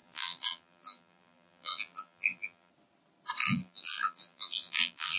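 Computer keyboard being typed on: scattered key clicks, a few at first, then a quicker run of keystrokes in the second half.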